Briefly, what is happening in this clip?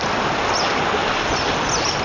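Steady outdoor coastal ambience: an even hiss of shallow sea water and wind around a wading angler, with a few faint short high-pitched chirps or ticks.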